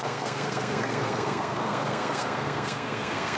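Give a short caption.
A large knife scraping scales off a giant trevally and cutting into it on a wooden chopping block: many short, sharp scrapes and taps. Motor traffic runs behind it, swelling and fading a few times.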